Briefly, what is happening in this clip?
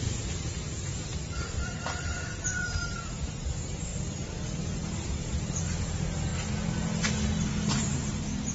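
Rural outdoor ambience.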